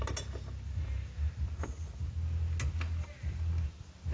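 A handful of light, sharp clicks as a metal TV mount bracket and its screws are handled and fitted against the plastic back of a TV, a pair near the start and single ones later, over a steady low rumble.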